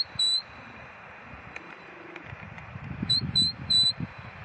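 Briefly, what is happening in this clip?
Shepherd's whistle giving commands to a working sheepdog: short, high, flat blasts in twos and threes.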